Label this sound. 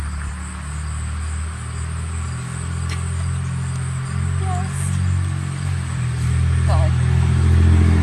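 car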